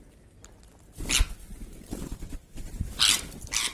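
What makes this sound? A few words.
birds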